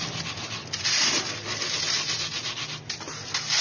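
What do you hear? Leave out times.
Crumbly lumps of red dirt being crushed and rubbed by hand against a metal mesh sieve, a gritty crunching rasp in repeated strokes as the powder is worked through the mesh.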